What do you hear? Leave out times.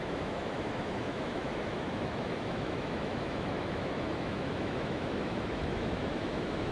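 Steady rushing noise of surf.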